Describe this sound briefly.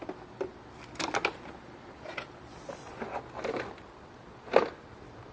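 Scattered light knocks and clatters of plastic toys being handled in a toy dump truck.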